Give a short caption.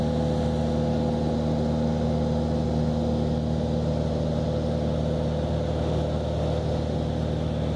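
Cessna 182's piston engine and propeller running steadily in flight, heard from inside the cabin as an even drone.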